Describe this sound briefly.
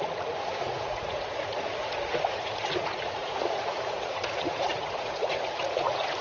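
Water rushing and gurgling steadily, with a dense patter of small splashes like a fast stream.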